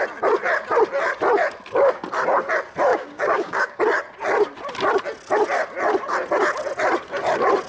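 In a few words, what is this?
dog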